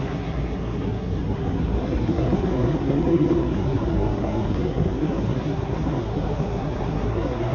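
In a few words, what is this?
ocean waves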